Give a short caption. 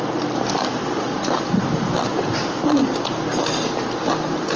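Close-up chewing and crunching of spicy green papaya salad, with many short crisp crunches scattered through the chewing.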